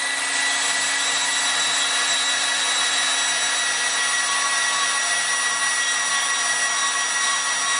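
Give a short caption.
Milwaukee HD18 BS 18 V cordless bandsaw cutting through a 20 mm square steel bar.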